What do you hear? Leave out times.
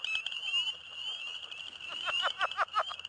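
Leopard frog calling.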